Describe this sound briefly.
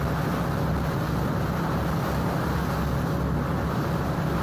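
Chao Phraya Express Boat's diesel engine running steadily under way, a loud, even drone.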